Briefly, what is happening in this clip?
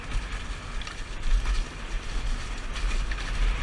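Mountain bike riding down a dirt singletrack, heard from a helmet camera: tyres rolling over dirt and stones, frequent knocks and rattles from the bike, and wind buffeting the microphone with a low rumble.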